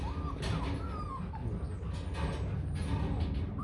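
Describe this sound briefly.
Rottweiler puppy whimpering in a few short, high whines, with some brief knocks.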